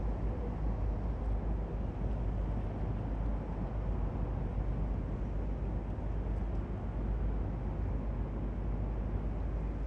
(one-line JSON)
{"title": "Blackfriars Bridge traffic and the faint river, Sea Containers House, Upper Ground, London, UK - Blackfriars Bridge traffic and the faint river", "date": "2022-05-16 12:55:00", "description": "A passing river taxi creates river waves barely audible above the traffic.", "latitude": "51.51", "longitude": "-0.10", "altitude": "3", "timezone": "Europe/London"}